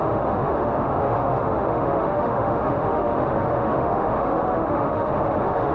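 Steady cab noise inside a Volkswagen 8-150 Delivery truck at highway speed: wind and road noise with the engine running underneath.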